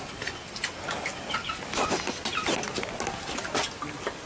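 Chickens clucking faintly, with many small scattered clicks and taps around them.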